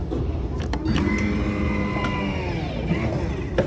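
Arm-in automatic blood pressure monitor starting a measurement: a couple of clicks, then its small motor runs for about two seconds and winds down in pitch, followed by another click near the end.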